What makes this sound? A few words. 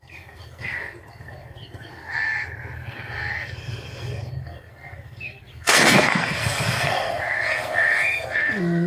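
shotgun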